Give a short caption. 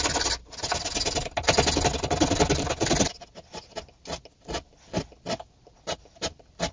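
Steel chisel paring beech wood inside the throat of a wooden hand plane body: a string of short cutting strokes.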